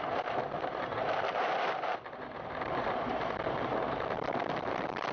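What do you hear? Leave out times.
Steady road and tyre noise with slush spray, heard from inside a car on a wet, slushy road.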